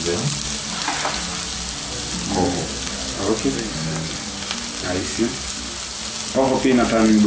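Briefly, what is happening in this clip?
Sliced onions sizzling as they fry in a pot, being stirred.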